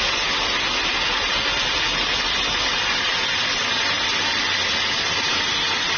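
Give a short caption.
Band sawmill blade cutting steadily along a large teak log, with the saw's motor running underneath. An even sawing noise with a faint high whine, holding constant throughout.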